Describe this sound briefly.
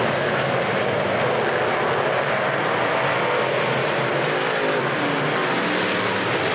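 A field of GM Crate dirt late model race cars running together at racing speed, their crate small-block V8s making a loud, steady, unbroken drone.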